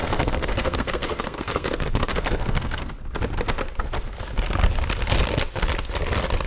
Sound effects > Objects / House appliances
paper fluttering, paper noise
noise, fluttering, paper